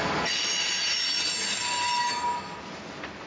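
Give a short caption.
Freight cars of a Norfolk Southern train rolling past close by: steady wheel-on-rail noise.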